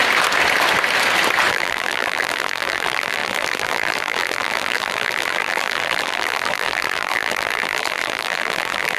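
A large theatre audience applauding steadily during the cast's curtain call, a dense crackle of many hands clapping.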